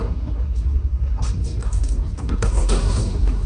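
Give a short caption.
Two people eating noodles: chewing, with many small clicks and scrapes of forks against bowls.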